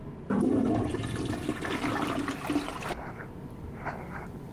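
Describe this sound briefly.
Toilet flushing with its water supply shut off to empty the tank: a click.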